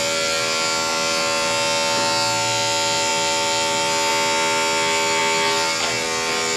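Corded electric dog grooming clippers running steadily as they shear the dog's coat, a constant buzzing hum, switched off at the very end.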